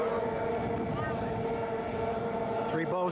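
Racing outboard motors on a pack of stock outboard runabouts running flat out, a steady high whine that holds its pitch. A man's voice comes in near the end.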